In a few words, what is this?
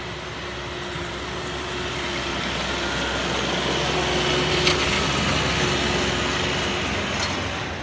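tractor engine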